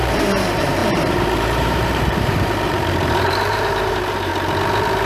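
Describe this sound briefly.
Cummins N855 six-cylinder diesel engine of a 1976 Versatile 800 4WD tractor running at idle with a steady low drone.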